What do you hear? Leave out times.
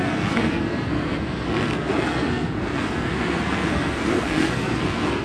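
Several motocross bike engines revving at once as the bikes ride and jump a supercross dirt track. The sound is loud and continuous.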